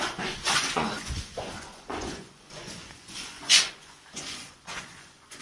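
Hurried footsteps and movement of a person climbing stairs and moving along a hallway: a string of irregular knocks and scuffs, the loudest about three and a half seconds in, with heavy breathing between them.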